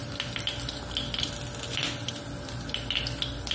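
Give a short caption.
Pancake batter frying in a nonstick pan, with a steady run of small sizzling crackles.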